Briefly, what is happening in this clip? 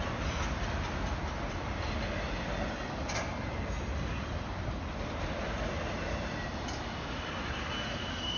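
Freight train cars rolling past with a steady rumble of wheels on rail.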